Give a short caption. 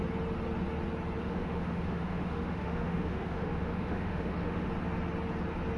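Bus diesel engine running steadily under load, heard from inside the driver's cab, with a low hum and road noise.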